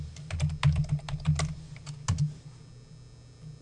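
Typing on a computer keyboard: a quick, irregular run of key clicks that stops about two and a half seconds in.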